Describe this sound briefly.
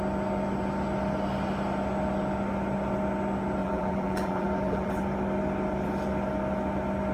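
City transit bus standing with its engine and cabin machinery running, heard from inside the cabin.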